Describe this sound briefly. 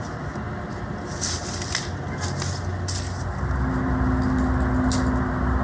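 A motor running with a steady hum.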